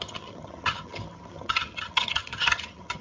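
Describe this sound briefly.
A plastic spoon stirring crab pieces and vegetables in coconut milk in a stainless steel pot: a run of clicks, scrapes and clacks of shell against metal.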